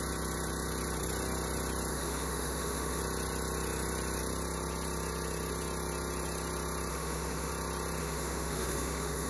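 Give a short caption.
Small gas engine of a hydraulic log splitter running steadily, driving the pump while the ram pushes logs through the wedge.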